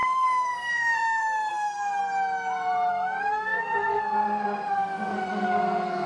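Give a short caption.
Several fire truck sirens sounding over one another as the trucks pass.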